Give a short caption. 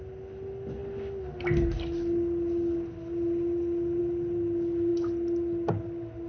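Electric pottery wheel's motor running with a faint steady hum.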